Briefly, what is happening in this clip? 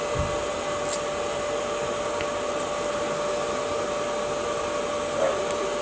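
Steady mechanical hum with a constant tone.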